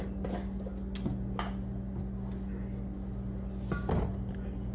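Light clicks and taps of seasoning containers being handled on a kitchen counter, then a cupboard door knocking shut about four seconds in, over a steady low hum.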